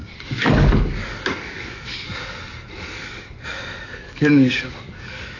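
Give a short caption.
A person breathing hard in short, quick gasps.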